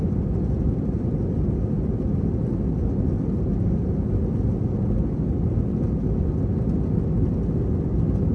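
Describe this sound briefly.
Steady low rumble of an Airbus A321 heard from inside the passenger cabin while the jet taxis, its engines at low taxi power.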